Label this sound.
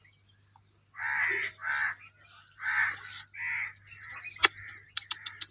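crow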